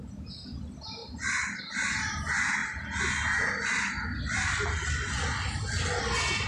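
Crows cawing, a run of harsh caws about two a second that starts a little over a second in.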